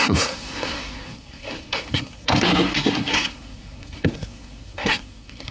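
A room door being shut, followed by a few separate thuds and knocks, the sharpest about four seconds in.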